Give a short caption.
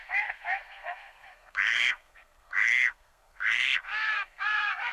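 Mallard quacking.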